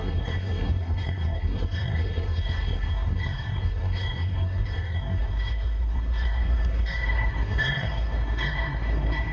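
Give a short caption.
EMD GP40-2 diesel locomotive approaching and passing with a freight train, its engine rumbling throughout.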